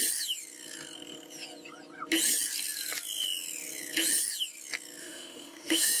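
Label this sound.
miter saw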